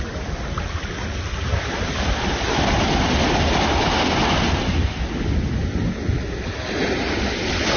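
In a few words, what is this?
sea waves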